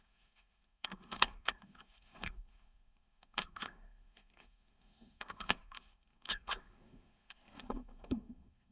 Sound effects > Vehicles
Locking/Unlocking Seatbelt
The click sounds of a seatbelt being locked and unlocked. Recorded with a 1st Generation DJI Mic and Processed with ocenAudio